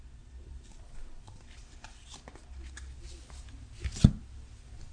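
A stack of 2022 Topps Update baseball cards being flipped through by hand, cards slid from the front to the back of the stack: soft papery flicks and slides, with a dull thump about four seconds in.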